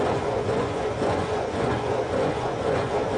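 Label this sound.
cardboard scratching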